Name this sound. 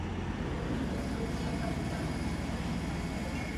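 fire engine siren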